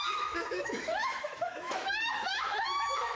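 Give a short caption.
A group of people laughing and shrieking loudly.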